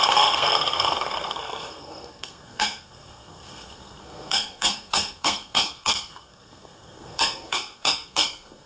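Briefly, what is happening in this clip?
High-speed rotary grinding tool cutting into the old seized worm gear of a Bridgeport mill head, with a hissing grind over a steady motor whine.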